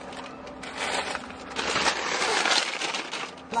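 Paper takeaway bags rustling and crinkling as they are handled, in uneven bursts over a couple of seconds, with a short word near the end.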